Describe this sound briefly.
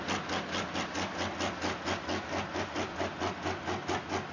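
Turbocharged diesel engine of a John Deere 4640 pro stock pulling tractor running hard.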